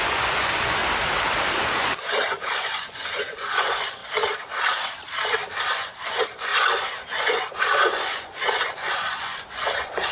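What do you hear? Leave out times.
A rocky creek runs steadily.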